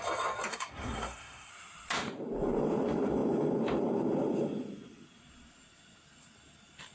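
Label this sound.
gas stove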